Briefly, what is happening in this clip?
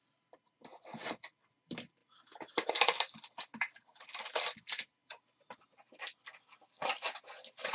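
Foil trading-card pack wrapper torn open and crinkled by hand, in irregular crackling bursts.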